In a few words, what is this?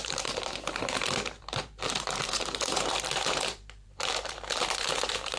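crisp packet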